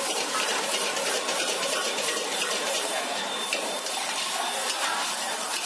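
Metal ladle and spatula clanking and scraping against a wok as fried rice is tossed and stirred, many quick clicks and clanks over a steady hiss of the gas burner and sizzling.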